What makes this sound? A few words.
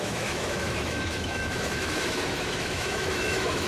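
freight train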